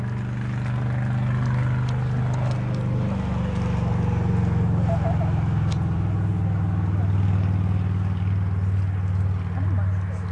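A motor engine running steadily with a low hum, loud enough to cover the arena sounds; its pitch drifts slightly lower about halfway through.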